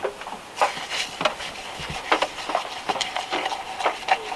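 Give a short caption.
Irregular taps of raindrops dripping from trees onto the car roof, over a steady faint patter of rain. Mixed in are knocks of a spoon against a ceramic mug as a drink is stirred in it.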